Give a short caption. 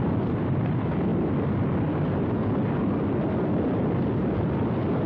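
Steady, loud rush of wind from a violent tornado close by, buffeting the microphone of the camcorder recording it.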